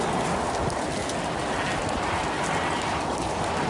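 A flock of Harri sheep milling and jostling, their hooves shuffling and clicking on sandy ground in a steady mass of movement.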